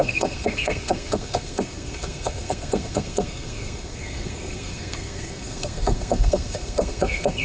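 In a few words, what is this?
saw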